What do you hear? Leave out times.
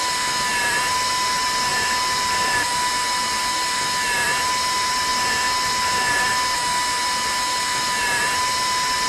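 Dental implant surgical handpiece turning an implant drill into a model jaw.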